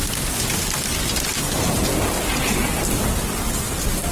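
Steady rain falling, with a low rumble of thunder underneath.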